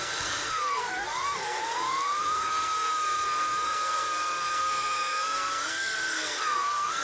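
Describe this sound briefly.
Ryobi 40V brushless battery chainsaw cutting through a spruce trunk: a steady electric motor-and-chain whine that wavers in pitch as the chain works in the wood.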